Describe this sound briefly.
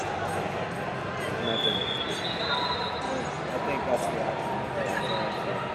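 Background din of a large wrestling arena with many mats in use: indistinct voices across the hall and scattered thuds, with a few short high-pitched tones that sound like whistles from other mats.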